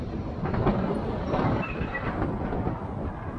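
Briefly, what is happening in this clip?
Off-road 4x4 rolling over a rough, rocky track.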